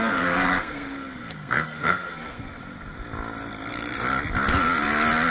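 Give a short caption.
Dirt bike engine heard from the rider's helmet, revving up again and again as the throttle is opened and shifted through the gears.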